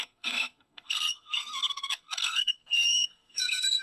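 Squeaking and creaking as the suppressor is worked into a bench vise: two short creaks, then a run of longer squeals that rise and fall in pitch.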